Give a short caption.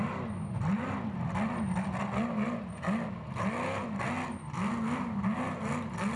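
Ultra 4 race car's engine revving hard.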